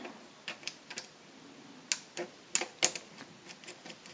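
Scattered light clicks and taps of 3D-printed plastic clamp parts being handled while the removable clamp head is fitted back onto its bar, a few sharper clicks about two to three seconds in.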